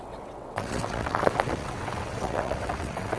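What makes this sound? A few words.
tyres on gravel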